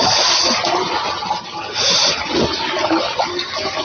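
Water sloshing and splashing faintly around a plastic tub of koi held in pond water, with two brief louder splashes about half a second in and about two seconds in.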